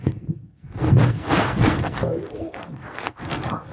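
Rustling and bumping handling noise from about a second in, as a phone is moved about and rubbed against clothing.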